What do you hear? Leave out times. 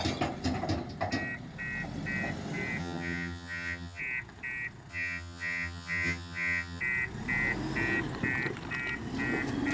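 JCB telehandler's diesel engine revving up and down as it works its bucket.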